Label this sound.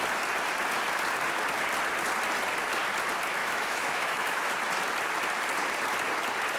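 applause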